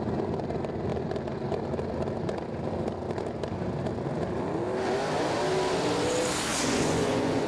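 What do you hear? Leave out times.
Drag-racing car engines revving hard in repeated rising and falling sweeps.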